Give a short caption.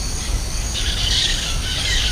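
Marsh ambience.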